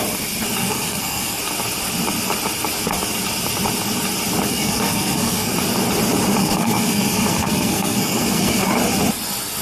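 Riding noise picked up by a camera on a moving e-bike: wind and tyre noise on asphalt that slowly grows louder, with a sharp click about two and a half seconds in and a few lighter ticks. It drops off abruptly near the end.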